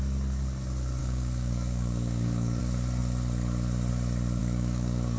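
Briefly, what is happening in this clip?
2020 Toyota Supra A90's turbocharged 3.0-litre inline-six idling right after a cold start, through a 4-inch single-exit stainless-steel exhaust, a loud, steady, deep drone.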